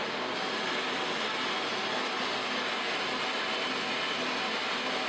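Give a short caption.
Steady, loud drone of workshop machinery running.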